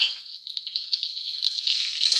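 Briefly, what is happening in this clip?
Sliced onion being added to hot oil in a kadhai and sizzling.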